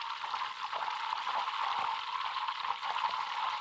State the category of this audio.
Sound effects > Natural elements and explosions